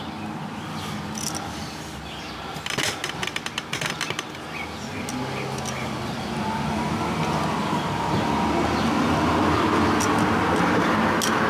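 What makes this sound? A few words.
passing vehicle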